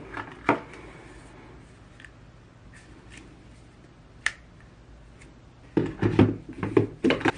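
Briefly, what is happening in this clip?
Plastic Dyson Airwrap barrel attachments and their storage case being handled.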